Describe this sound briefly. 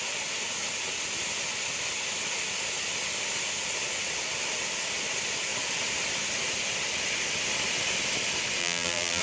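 Two Bugano/Zink firework fountains, a No. 8 silver with red stars and a No. 9 gold with green stars, burning together with a steady, loud rushing hiss of jetting sparks, a faint wavering whistle running through it.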